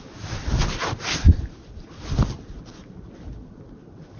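Fabric rustling as a puffer coat is handled and put on, with a sharp thump about one and a half seconds in and a softer one about a second later.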